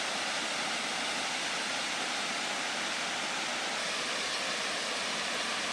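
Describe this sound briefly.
Steady rush of water falling over a waterfall's several cascades.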